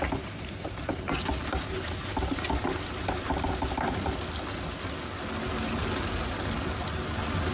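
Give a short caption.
Curry masala sizzling in a non-stick kadai while a spatula stirs and scrapes through it.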